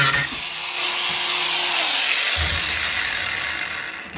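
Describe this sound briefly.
Cordless power tool grinding against screw points that poke through the plywood nest-box wall.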